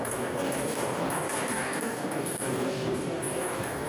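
Table tennis ball clicking sharply off the rackets and the table during a rally, a few hits with short gaps between them.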